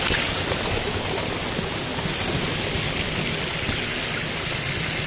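Steady noise of running water, with a few faint ticks.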